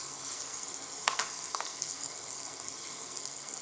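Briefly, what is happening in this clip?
Red chilli-tomato chutney paste sizzling steadily in hot oil as it is spooned into the pan.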